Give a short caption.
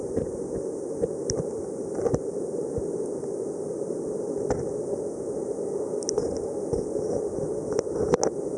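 Underwater ambience.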